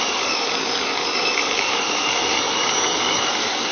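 Doliz BA670 550 W corded impact drill running at full speed with no load: a steady, smooth high-pitched motor whine.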